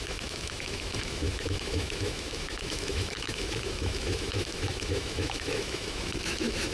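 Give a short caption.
Raindrops tapping on a waterproof GoPro camera housing.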